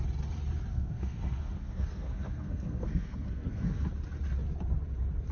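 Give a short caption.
Cabin sound of a four-wheel-drive pickup truck driving slowly over a bumpy, muddy dirt road.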